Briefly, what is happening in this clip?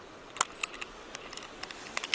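Scattered light clicks and rustles of handling over a steady, quiet outdoor background.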